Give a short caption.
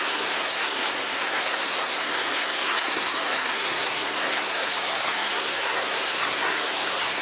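River water flowing steadily, an even rushing hiss without breaks or changes.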